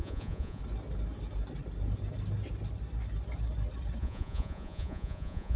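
Ford Cortina Mk3 driving slowly, heard from inside the cabin with the window partly open: a steady low engine and road rumble with a few faint light rattles. The owner suspects the rattle is the prop shaft's U-joint mount. A thin high warbling chirp runs through it.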